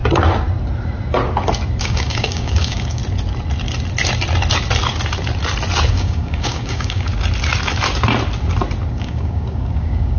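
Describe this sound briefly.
A few sharp knocks as the headphones and box are handled and set down on a desk.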